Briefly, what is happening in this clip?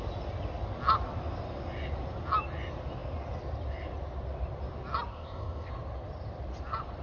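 Geese honking.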